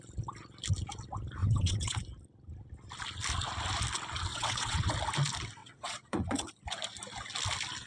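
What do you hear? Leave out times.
Water sloshing and splashing, with scattered knocks and clatter.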